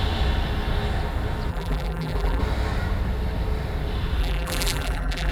Construction site noise, Zoom H4n+ + Soundman OKM II
New Taipei City, Taiwan, 28 June, 15:39